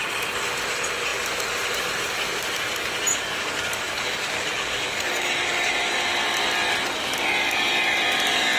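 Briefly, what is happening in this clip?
O scale model freight trains running on the layout track: a steady mechanical clatter of metal wheels over the rails and joints.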